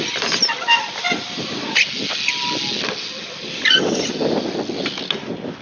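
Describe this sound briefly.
BMX bike tyres rolling on concrete skatepark ramps, a continuous rough rolling noise that swells and fades as riders pass, with a few sharp clicks and knocks from the bikes.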